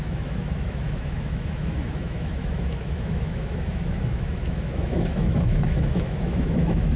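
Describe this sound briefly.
Steady low rumble of a GO Transit bi-level passenger coach running along the track, heard from inside the car.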